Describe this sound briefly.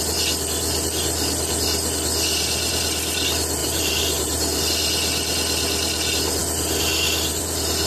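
Sunstone held in a faceting handpiece scraping against a spinning ripple lap, over the faceting machine's steady low motor hum.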